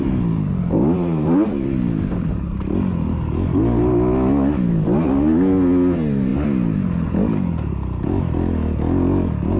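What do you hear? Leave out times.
Motocross dirt bike engine revving hard and falling back over and over.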